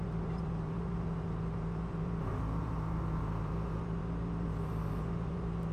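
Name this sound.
backhoe engine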